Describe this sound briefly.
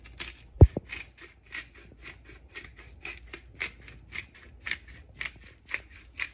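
A few faint taps and clicks.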